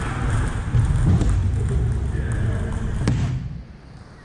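Ambience of a large gym hall during table tennis play: low thuds and scattered ball clicks from other tables, with one sharp click a little over three seconds in. The sound drops quieter about a second before the end.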